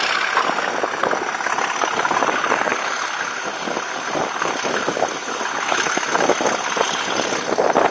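A moving train heard from a camera held out of a carriage window: wind rushing over the microphone with dense, irregular rattling and clatter.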